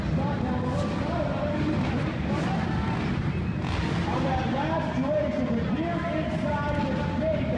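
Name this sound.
dirt bike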